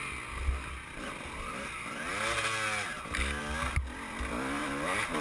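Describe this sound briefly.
Off-road race ATV engine revving up and down hard as it climbs and descends a rough dirt trail, heard on board with heavy wind buffeting on the microphone.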